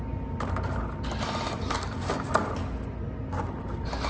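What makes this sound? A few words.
rebar tier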